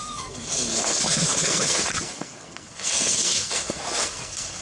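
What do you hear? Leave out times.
Leaves and branches rustling and crackling in the tree canopy in several bursts as monkeys move through them.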